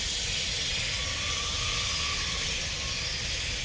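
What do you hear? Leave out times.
Steady outdoor ambience: a constant low rumble under an even high hiss.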